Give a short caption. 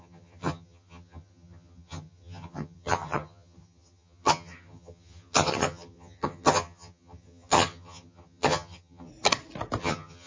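Plastic fidget toys being handled.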